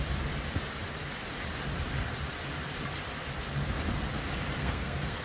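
Hurricane wind and rain: a steady rushing hiss over a low, uneven rumble.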